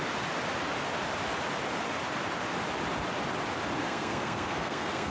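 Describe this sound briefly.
Steady rush of a rocky mountain river's rapids over boulders.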